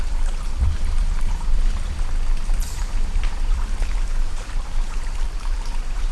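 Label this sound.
ambience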